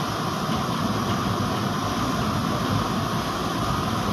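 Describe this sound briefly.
Bulldozer diesel engine running steadily under load as the machine wades almost submerged through a river, mixed with the continuous rush of water pouring over a log weir.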